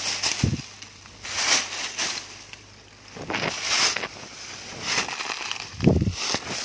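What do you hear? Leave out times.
Dry grass and fallen leaves rustling and crunching as someone moves through them on foot, in irregular swishes, with a couple of dull low thumps.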